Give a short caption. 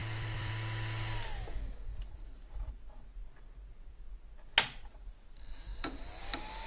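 Ender 3 V2 3D printer being power-cycled.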